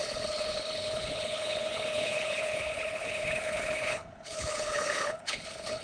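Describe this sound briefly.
Wood lathe running with a steady hum while a hand-held turning chisel cuts into the spinning wood blank, a loud scraping hiss of shavings peeling off.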